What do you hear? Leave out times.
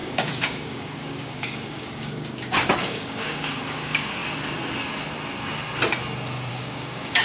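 Automatic pallet strapping machine for PET (plastic-steel) strap working through its cycle.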